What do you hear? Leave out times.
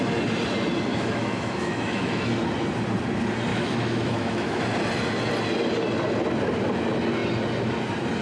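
CSX intermodal freight train of double-stacked container well cars passing close by: a loud, steady rumble and clatter of steel wheels on the rails.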